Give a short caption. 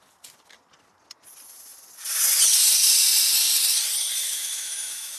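A few sharp clicks.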